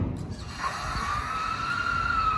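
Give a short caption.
JR E231-series electric commuter train starting to pull away from the platform.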